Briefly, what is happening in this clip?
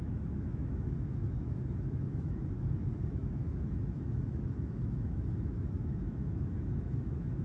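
Boeing 737-800 cabin noise on the takeoff roll: its CFM56-7B turbofans at takeoff thrust and the airframe rolling down the runway give a loud, steady low rumble.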